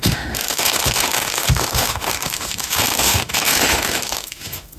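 Packaging crinkling and rustling as a piece of jewelry is unwrapped by hand: a dense run of small crackles that starts just after the beginning and stops about four and a half seconds in.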